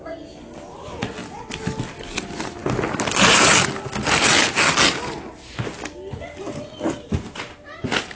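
Gift wrapping paper being torn off a large box by hand, with two loud rips about three and four seconds in and smaller rustles and tears around them.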